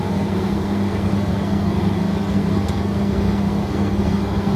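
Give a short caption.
Bosch Maxx WFO3274EX front-loading washing machine running with water in the drum, its motor tumbling the wet laundry with a steady low hum.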